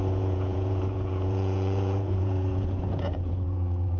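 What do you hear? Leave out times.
Honda Civic EF sedan's four-cylinder engine running steadily while driving, over a loud low road rumble.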